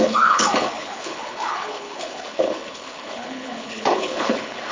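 Wooden spoon stirring chunks of beef in a metal cooking pot, scraping and knocking against the pot's sides, with the loudest strokes near the start and about four seconds in.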